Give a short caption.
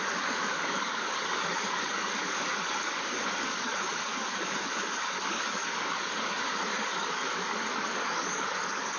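Steady rush of a shallow river flowing over rocks, an even unbroken water noise.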